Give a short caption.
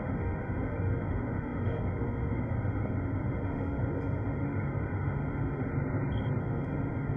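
Steady rushing, rumbling noise, even throughout, heard through a video call's narrow-band audio.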